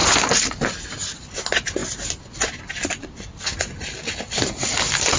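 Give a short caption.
Paper being torn and handled by hand: scattered crackles and rustles.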